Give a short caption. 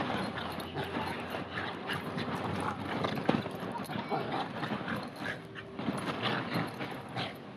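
Two Bichon Frise dogs play-fighting in and around a bean bag chair.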